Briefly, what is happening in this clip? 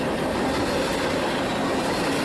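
Freight cars rolling past close by, a loud steady rumble of wheels on the rails with a few scattered clanks.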